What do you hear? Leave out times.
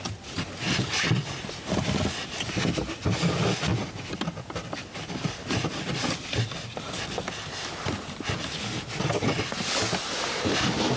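A cabin air filter being worked and tugged out of its plastic housing by hand: irregular knocks, scrapes and rustling.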